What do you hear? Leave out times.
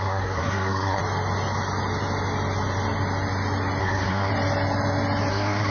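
A vehicle engine running steadily at low speed, a constant low drone.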